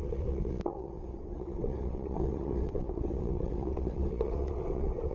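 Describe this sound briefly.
Cyclocross bike riding fast over bumpy grass: a steady, rough rumble of knobby tyres and a rattling bike, with frequent sharp knocks from bumps.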